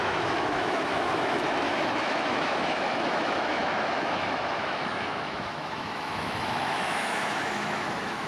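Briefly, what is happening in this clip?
Boeing 787-8 Dreamliner's jet engines on landing approach.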